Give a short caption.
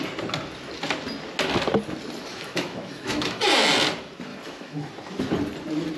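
Irregular footsteps, knocks and rustles of people walking through a building's corridors.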